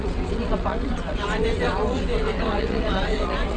knuthenborg, safari park, ape bus
inside a caged bus that is packed with international visitors that drives thru an ape territory.
international sound scapes - social ambiences and topographic field recordings
Bandholm, Denmark